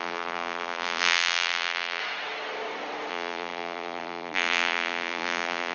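PVC hot-and-cold mixer unit running: a steady mechanical noise with a low hum, broken twice by a sudden hissing rush that fades over about a second, about a second in and again at about four and a half seconds.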